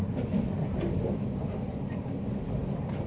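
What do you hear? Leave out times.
Inside a Z 5600 double-deck electric train running at speed: steady low rumble of wheels on the track with a few sharp clicks from the rails.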